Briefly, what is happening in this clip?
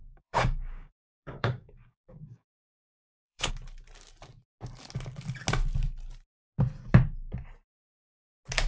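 Small cardboard trading-card boxes being handled and opened by hand: a string of short knocks and taps of cardboard on the table, mixed with stretches of crinkling as the packaging is torn open.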